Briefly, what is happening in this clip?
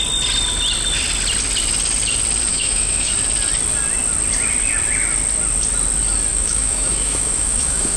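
Natural outdoor ambience.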